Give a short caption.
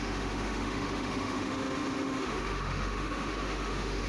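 CAT 424B backhoe loader's diesel engine running steadily while the backhoe arm digs soil and loads a tractor trolley.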